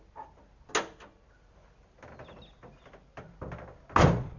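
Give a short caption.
Nissan GQ Patrol's steel bonnet, fitted with a bonnet protector, being lowered and slammed shut.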